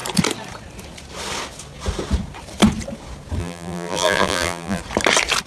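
Hands pressing, kneading and stretching a thick, creamy slime, giving irregular clusters of sharp wet pops and clicks.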